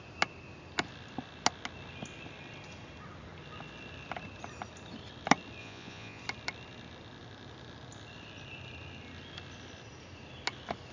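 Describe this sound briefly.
Woodland birdsong over a steady outdoor hush, broken by about a dozen sharp snaps scattered through it.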